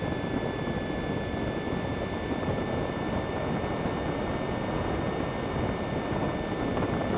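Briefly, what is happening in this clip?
Electric motor of a foam HobbyKing Fox RC glider whining at a steady high pitch, buried in heavy wind noise on the microphone in flight.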